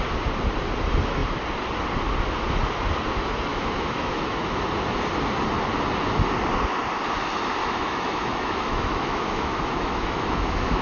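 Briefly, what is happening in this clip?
Ocean surf washing over rocks, a steady rushing noise.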